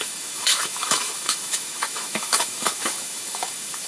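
A small cardboard product box being handled and its flaps and insert worked open: a string of sharp clicks and crinkles, the loudest about two thirds of a second in.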